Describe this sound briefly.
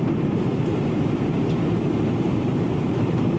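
Steady, low cabin drone of a Boeing 777-200ER in flight, heard from inside the cabin: the hum of its Pratt & Whitney PW4074D engines blended with the rush of air over the fuselage, even and unchanging.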